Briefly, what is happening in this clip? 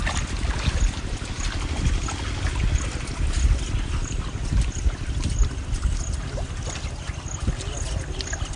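Shallow pond water splashing and sloshing as people wade and work their hands in it, with short splashes over an unsteady low rumble.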